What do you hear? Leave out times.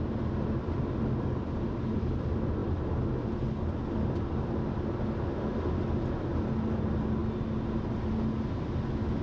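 Steady car road noise heard from inside the cabin while driving on a highway: engine and tyre noise with a low hum.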